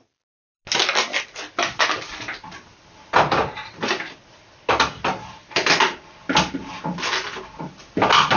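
Rummaging in a freezer: a quick series of plastic clicks, knocks and rustles as the plastic door bin and frozen packs are handled.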